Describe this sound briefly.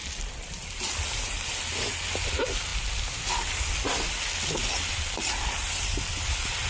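Chopped cooked egg and masala gravy sizzling in a kadhai, with a metal spatula scraping and clicking against the pan as they are stirred together.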